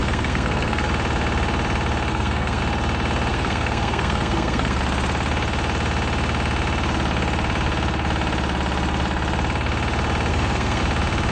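Small engine of a yellow rail-mounted track maintenance machine running steadily.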